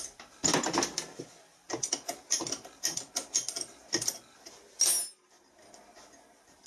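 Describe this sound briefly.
Steel spanner clinking and knocking against the bolts and clamp plates of a turbocharger as they are worked loose.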